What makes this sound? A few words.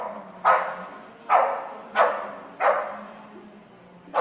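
dog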